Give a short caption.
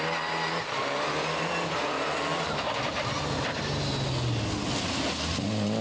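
Renault Clio Rally5 rally car's 1.3-litre turbocharged four-cylinder engine revving hard through the gears on a special stage, its pitch climbing and dropping back at each gear change, several runs in a row as the car accelerates out of corners.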